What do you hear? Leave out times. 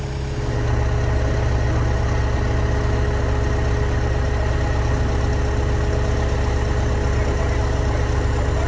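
Heavy crane engine running steadily under load while it holds the bunker on its cables.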